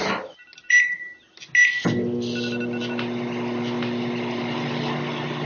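Rustling of paper and cardboard for about a second, then two short beeps and a microwave oven starting up with a steady hum that runs on.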